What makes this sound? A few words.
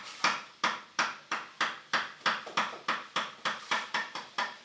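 knocking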